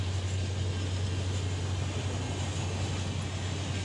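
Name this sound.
steam locomotive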